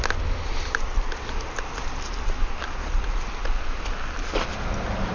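Footsteps on a gravel and grass verge under a steady low rumble of wind on the microphone, with a few sharp clicks.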